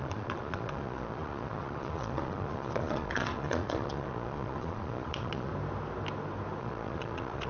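Light clicks and taps of small plastic miniature toy kitchen pieces being handled, with a cluster of them about three to four seconds in, over a steady low hum.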